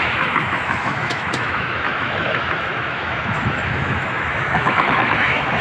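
Steady roar of road traffic noise, swelling again about four and a half seconds in.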